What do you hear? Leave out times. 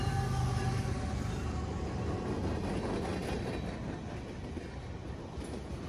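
A diesel-hauled train passing close by at speed.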